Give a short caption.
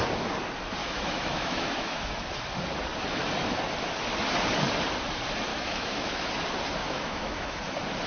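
Small sea waves washing onto the shore.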